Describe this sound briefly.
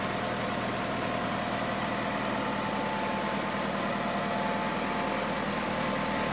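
Truck engine running steadily to power a truck-mounted knuckle-boom crane, with a steady whine over the engine hum.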